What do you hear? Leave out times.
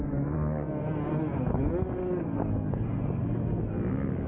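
Husqvarna TC 125 two-stroke dirt bike engine being ridden hard on a motocross track, its pitch climbing and dropping sharply several times as the rider works the throttle and gears.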